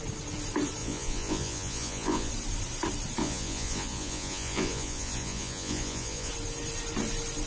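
Shallot and tomato masala sizzling in a nonstick kadai while a spatula stirs it, scraping across the pan about six times at uneven intervals, the last scrape near the end the loudest.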